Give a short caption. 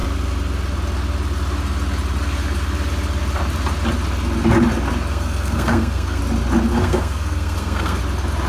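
Case tracked excavator's diesel engine running steadily, with occasional sharp knocks and scrapes as the bucket works among the creek-bed stones.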